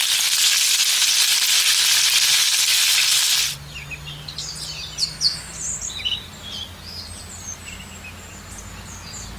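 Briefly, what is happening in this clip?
Chicken pieces sizzling as they fry in a pot, stirred now and then with a wooden spoon.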